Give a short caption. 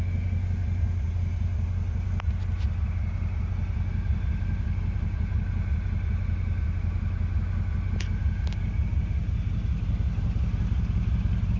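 1969 Corvette's 350 cubic-inch V8 idling steadily through its factory side pipes, a low even exhaust note with no revving.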